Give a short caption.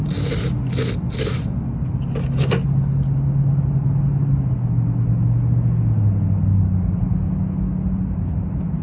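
Aerosol brake cleaner sprayed in short hissing bursts through a removed NOx sensor to flush carbon deposits out of its small holes.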